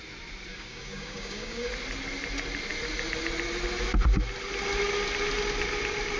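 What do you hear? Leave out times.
Electric go-kart motor whining as the kart accelerates.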